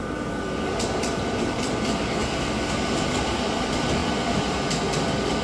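Accucraft large-scale Pennsylvania K4 4-6-2 model locomotive running along floor-laid track toward the microphone: a steady mechanical whir with light clicks from about half a second in, growing slightly louder as it approaches.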